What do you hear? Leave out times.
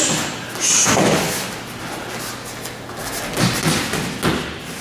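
Padded gloves and pads being struck in quick combinations: irregular sharp smacks in small clusters.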